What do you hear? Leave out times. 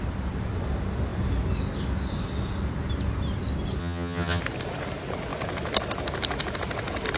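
Birds chirping in short quick runs of three or four falling notes over a steady low outdoor rumble.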